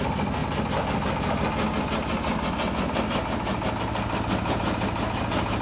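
ZS1125 single-cylinder stationary diesel engine running steadily with a rapid, even beat as it drives a small jaw crusher that is breaking stone.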